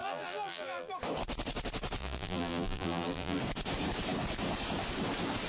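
A rapid, continuous stream of sharp shots, like automatic gunfire, starting about a second in and running on evenly; voices are heard before it.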